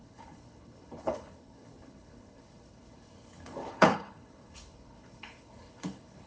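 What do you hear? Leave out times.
Spice containers being taken from a kitchen cupboard and handled: a handful of separate knocks and clicks.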